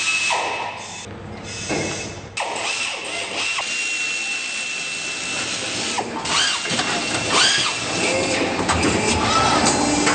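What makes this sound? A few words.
machinery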